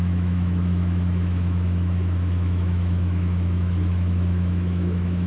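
A steady low electrical hum with a buzzy tone, unchanging throughout.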